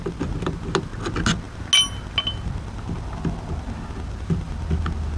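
Small clicks and taps of hands working the plastic steering-column trim and switch housing, with one sharp ringing metallic clink of a small metal part about two seconds in and a fainter one just after.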